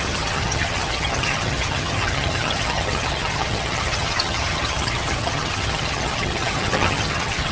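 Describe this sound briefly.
Steady trickle of running water, with a few faint ticks and splashes.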